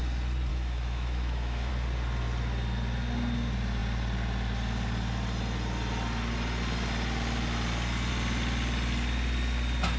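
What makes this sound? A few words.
tractor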